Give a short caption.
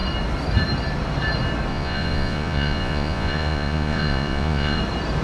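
Union Pacific coke train's diesel locomotives approaching: a low rumble that grows steadily louder, with high ringing tones repeating throughout.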